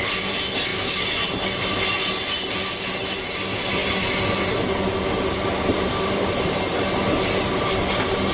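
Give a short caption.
Iron ore freight train's steel gondola wagons rolling past on a curve: a steady rumble and clatter of wheels on the rails, with high wheel squeal coming and going over it.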